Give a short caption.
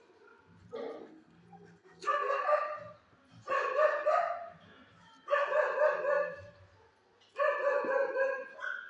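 A dog barking repeatedly and insistently.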